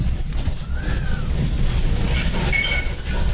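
Loud, steady low rumble of tornado wind, with scattered clicks and knocks over it.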